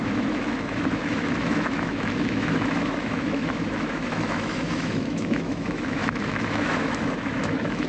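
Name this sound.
bicycle tyres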